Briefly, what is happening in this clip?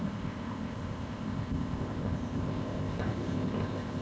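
British Railways Class 10 diesel shunter passing at low speed with its engine running steadily, growing louder as it comes level and fading a little as the coaches roll past.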